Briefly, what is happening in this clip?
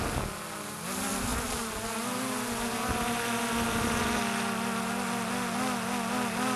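Xiaomi quadcopter drone's propellers buzzing steadily, the pitch wavering slightly as it hovers and drifts.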